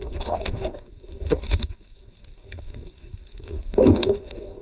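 Muffled underwater sound picked up through an action camera's waterproof housing: a low rumble of moving water with a few gurgling swells and faint scattered ticks.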